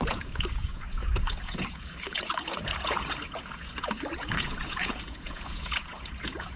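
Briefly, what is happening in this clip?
Water dripping, trickling and splashing around a paddled canoe, in many small irregular splashes.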